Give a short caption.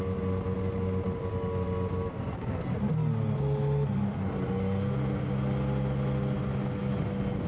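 2021 Yamaha XSR900's inline three-cylinder engine running at highway speed over a steady rush of noise.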